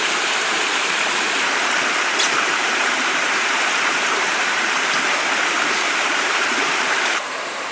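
Mountain stream running over rock ledges: a steady rush of water that drops suddenly to a lower level about seven seconds in.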